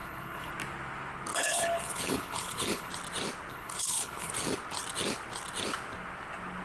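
Instant noodles being slurped and chewed: a loud slurp about one and a half seconds in and a louder one about four seconds in, with smaller chewing sounds between them.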